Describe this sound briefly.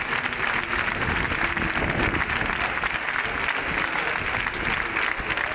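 A large stadium crowd applauding: a dense, steady patter of clapping.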